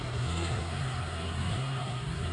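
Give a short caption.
A John Deere 5055E tractor's diesel engine running steadily as the tractor drives across the field, its low note holding even throughout.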